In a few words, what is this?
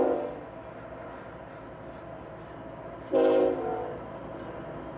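train horn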